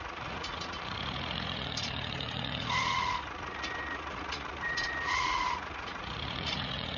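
A vehicle engine humming with a short beep sounding twice, about two and a half seconds apart, like a reversing alarm.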